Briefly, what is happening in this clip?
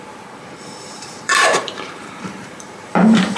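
A few light metal clinks and a knock at the milling machine's tap and workpiece.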